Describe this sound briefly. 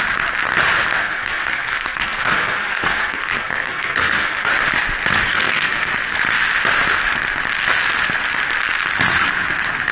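New Year's fireworks and firecrackers going off in many places at once: a dense, unbroken crackle of bangs and pops.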